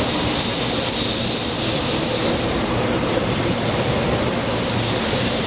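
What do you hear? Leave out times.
A 0 Series Shinkansen train moving slowly along the platform: a steady rushing hum with no clear wheel beats.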